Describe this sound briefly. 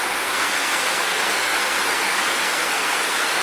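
Steady heavy rain on a window and roof: a dense, even hiss with no single drops standing out.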